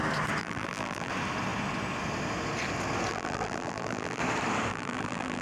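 Street traffic noise, a little louder at the start and then easing to a steady hum.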